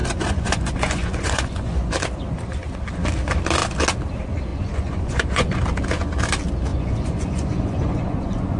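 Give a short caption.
Prairie dogs gnawing on crisp puffed rice cakes: faint, irregular crunches and snaps, some in quick clusters of two or three.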